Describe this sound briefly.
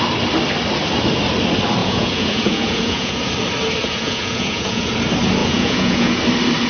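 BR Standard Class 4MT 4-6-0 steam locomotive No 75029 and its train of coaches approaching and running past on the track.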